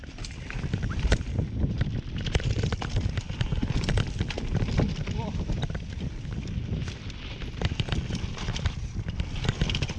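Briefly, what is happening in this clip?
Mountain bike ridden fast down a rough dirt trail, heard from a camera on the bike: wind buffeting the microphone in a constant low rumble, with frequent clattering knocks as the bike runs over bumps and roots.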